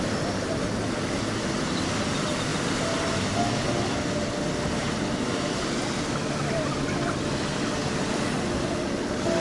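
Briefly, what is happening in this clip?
Small waves washing onto a sandy shore from a calm sea, a steady hiss of surf.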